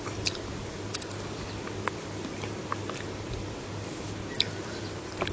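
A person chewing crunchy shoestring potato chips: faint, scattered crunches, a few louder ones near the end.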